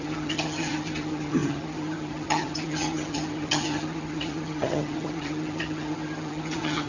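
Metal spoons clinking and scraping against ceramic and steel bowls at irregular intervals while people eat, over a steady low hum.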